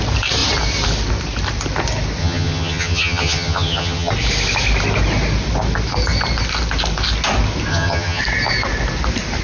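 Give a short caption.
Young monkeys chewing and biting crisp green vegetables: faint, irregular crunches and small clicks.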